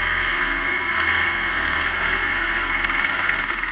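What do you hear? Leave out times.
Massey Ferguson 6290 tractor's six-cylinder diesel engine running steadily while the tractor drives along a farm track. The sound eases and swells again a few times.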